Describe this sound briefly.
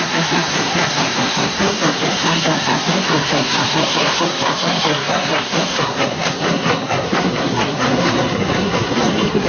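Steam locomotive working hard.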